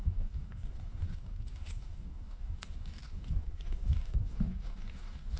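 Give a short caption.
Bichon Frise puppy gnawing on a dog chew: irregular crunchy bites and small clicks of teeth on the chew.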